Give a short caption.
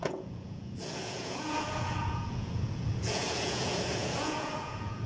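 Hand work on a vehicle wiring harness: two light clicks.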